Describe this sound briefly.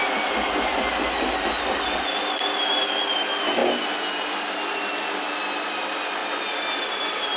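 Hoover Dynamic washing machine on its final spin with a badly unbalanced load.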